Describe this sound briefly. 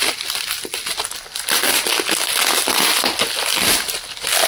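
Plastic bubble wrap crinkling as it is crumpled and peeled back by hand to unwrap a ball-shaped object.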